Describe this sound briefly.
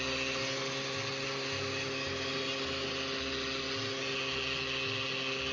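Glass-jar electric blender switched on.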